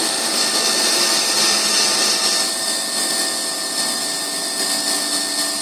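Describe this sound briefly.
Emco Compact 5 CNC lathe running, with its spindle turning and the tool taking repeated radius cuts in 6082-T6 aluminium: a steady mechanical whine and hiss.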